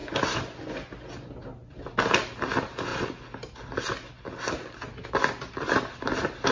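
Paper dollar bills being counted by hand: crisp papery flicks and rustles as notes are peeled off a stack, irregular, about two or three a second.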